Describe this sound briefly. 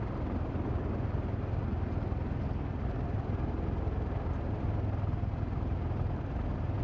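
A heavy engine running steadily with a low rumble.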